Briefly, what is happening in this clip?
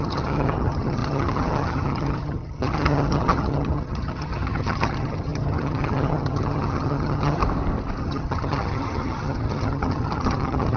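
Pivot Mach 6 full-suspension mountain bike descending a rough dirt trail at speed: tyres rushing over the dirt, wind buffeting the microphone, and a few sharp knocks and rattles from the bike hitting bumps.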